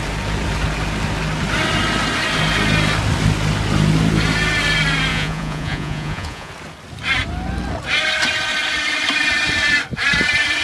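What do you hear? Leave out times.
Aquatic weed harvester boat running.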